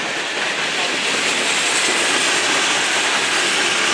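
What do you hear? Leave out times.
A freight train of covered hoppers, tank cars and lumber-loaded flatcars rolling past: a steady rumble of steel wheels on the rails with clickety-clack over the rail joints.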